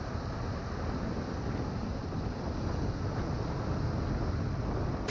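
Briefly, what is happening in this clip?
Vespa GT 125 L scooter under way, its engine running steadily under the wind and road noise of riding.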